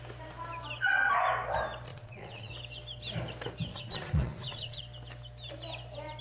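Young chicks peeping, a steady stream of short, high, falling peeps. A louder, harsher call comes about a second in, and a dull thump sounds about four and a half seconds in, over a steady low hum.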